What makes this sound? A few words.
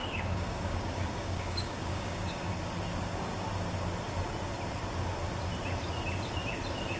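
songbird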